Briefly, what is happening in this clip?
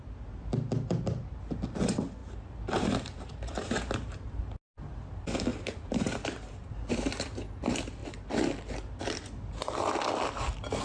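Slime squished, pressed and stretched by hand, making sticky clicking pops.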